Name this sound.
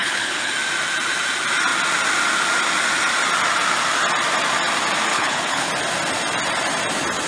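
propane torch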